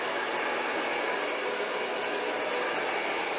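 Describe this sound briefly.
A handheld hair dryer on its low setting, blowing steadily on a dog's beard.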